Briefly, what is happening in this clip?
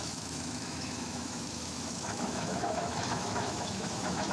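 Hyundai R230 crawler excavator's diesel engine running steadily under load while the bucket digs through broken rock, with a few brief knocks of steel on stone.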